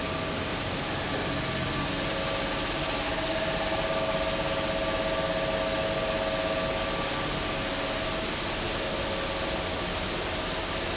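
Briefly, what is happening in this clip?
Tissue paper production machinery running.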